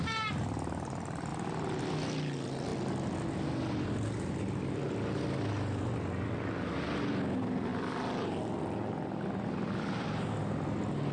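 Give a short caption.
Large touring motorcycles riding past one after another at cruising speed, their engines making a steady drone that swells slightly as each bike goes by.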